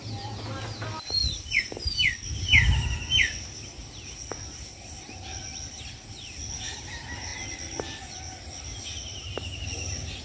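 Outdoor rural ambience: a bird gives a quick series of four chirps about one and a half to three and a half seconds in, over a steady high insect buzz, with a few faint clicks later on.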